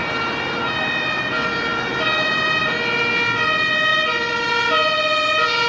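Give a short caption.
German police water cannon trucks (Rosenbauer WaWe 10000) passing with their two-tone sirens sounding, a steady alternation of a high and a low note, over the rumble of the truck engines and tyres.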